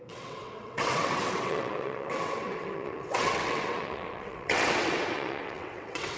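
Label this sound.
badminton racket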